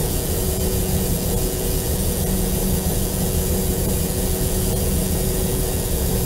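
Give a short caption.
Alco RS-8 diesel-electric locomotive's engine running steadily while the train is under way, a loud, even drone with a steady hum, heard close up from the cab doorway.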